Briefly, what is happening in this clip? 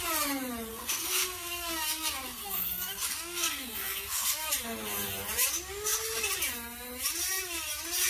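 A small high-speed power tool whining, its pitch continually dipping and rising as it works the bodywork.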